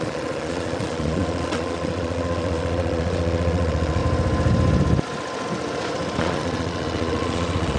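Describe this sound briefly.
Honda Vision 110 scooter's small single-cylinder four-stroke engine idling steadily.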